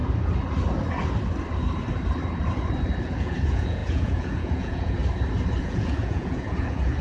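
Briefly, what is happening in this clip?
Electric commuter train running at speed, heard from inside the front car: a steady rumble of wheels on the rails and running gear, with a faint steady whine above it.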